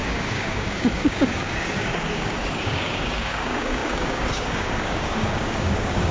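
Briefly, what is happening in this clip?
Street traffic of motorbikes and scooters running and passing close by, with a steady traffic rumble.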